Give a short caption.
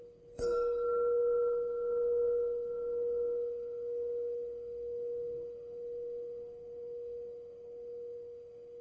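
Metal singing bowl ringing one low tone with a slow, regular wobble.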